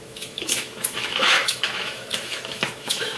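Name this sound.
cough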